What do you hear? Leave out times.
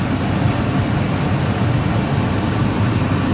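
Steady low mechanical drone, even throughout.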